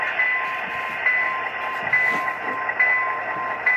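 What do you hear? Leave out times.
Locomotive bell sound from the SoundTraxx Tsunami decoder in a Walthers HO F7A model, played through the model's small speaker.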